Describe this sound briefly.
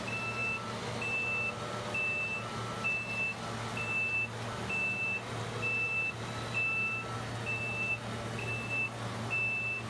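Heavy truck engine running steadily.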